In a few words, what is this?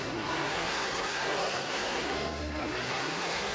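car engine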